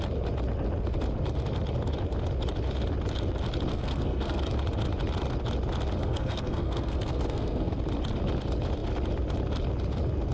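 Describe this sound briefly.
Dryland racing rig rolling fast over a dirt trail behind a four-dog team: a loud, steady rumble and rattle of the wheels and frame on the ground.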